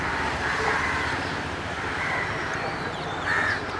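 Crows cawing, several harsh calls spaced about a second apart, over steady outdoor background noise.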